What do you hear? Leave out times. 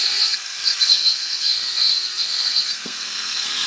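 Electric angle grinder with a sanding disc grinding the steel blade of a rebar knife: a high whine over a grinding hiss that rises and falls as the disc is pressed on and eased off the metal, easing briefly several times.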